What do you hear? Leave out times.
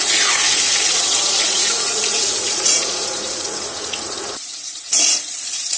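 Potato wedges sizzling steadily in hot oil in an aluminium kadai, with a couple of brief knocks of the metal spatula against the pan.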